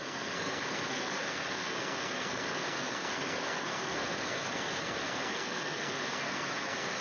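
Heavy rain pouring down onto wet pavement and puddles, a steady even hiss.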